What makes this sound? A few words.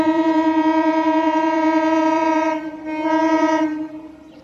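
train horn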